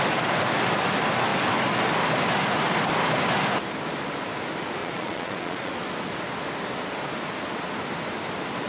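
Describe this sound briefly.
Woodland stream cascading over rock ledges: a steady, full rush of falling water.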